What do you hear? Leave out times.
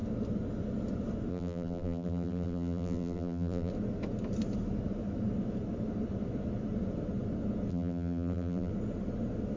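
A Ford pickup's engine idling, heard from inside the cab.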